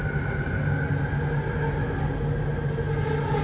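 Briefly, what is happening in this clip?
Metro train running: a steady low rumble with tones from the motors and wheels that drift slowly up and down.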